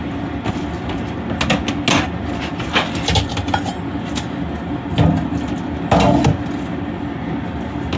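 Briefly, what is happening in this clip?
Kitchen knife chopping cabbage on a plastic cutting board, with irregular knocks and clicks of the blade, the leaves and stainless steel bowls being handled, a few of them louder. A steady low hum runs underneath.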